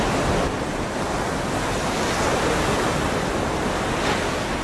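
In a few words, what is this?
ocean waves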